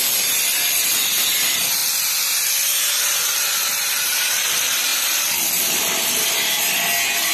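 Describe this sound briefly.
Angle grinder grinding steel: a loud, steady, high hissing scrape that runs on without a break.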